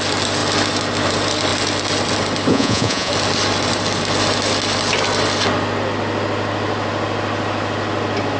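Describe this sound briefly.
Electric arc welding on a steel pipe repair sleeve.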